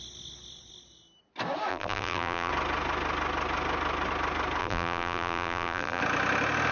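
Diesel tractor engine starting about one and a half seconds in, then idling steadily with an even low throb. Before it, a faint high steady tone fades out.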